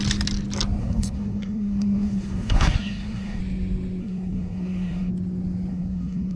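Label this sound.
outboard motor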